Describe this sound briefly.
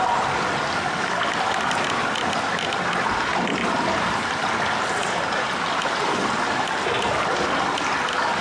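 Steady rush of running water, with a few faint clicks.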